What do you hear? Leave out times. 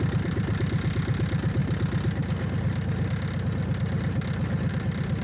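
1993 Chevrolet Z71's 5.7 L 350 V8 running, with a rapid clacking knock from a flexplate cracked all the way around its bolts.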